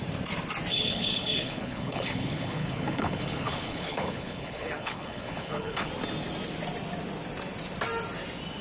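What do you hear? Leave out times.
Busy street ambience with traffic hum and background voices, over which come scattered sharp clicks and knocks of hands mixing puffed rice in a plastic bowl and scooping it onto a plate.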